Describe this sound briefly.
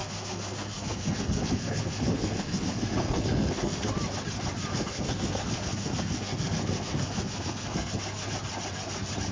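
Old steam-driven mobile sawmill running.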